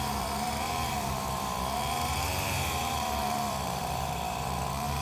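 Petrol strimmer engine running at a steady working speed, its pitch wavering gently up and down.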